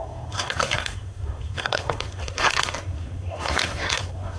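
A foil pouch crinkling as it is handled, in a few short clusters of sharp crackles about a second apart.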